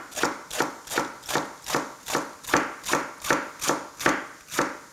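Chef's knife slicing napa cabbage into shreds on a wooden chopping block: a steady rhythm of crisp cuts, each knocking on the wood, about two and a half a second.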